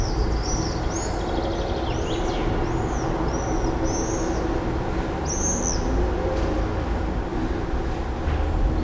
park window - saturday, siren, swifts
Maribor, Slovenia, 7 June 2014, 12:00